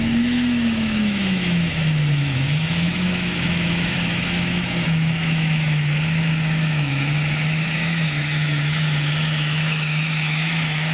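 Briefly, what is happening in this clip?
Turbocharged International diesel pulling tractor running hard under load as it drags the weight-transfer sled.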